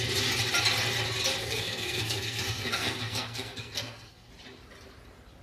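Clockwork mechanism of an antique German tinplate Ferris wheel toy whirring and rattling as the wheel spins. It runs down and fades out about three and a half seconds in.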